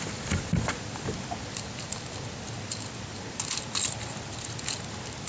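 Pliers and a small crankbait's treble hooks clicking and clinking in a few quick clusters as the lure is worked out of a bass's mouth, with a dull knock about half a second in.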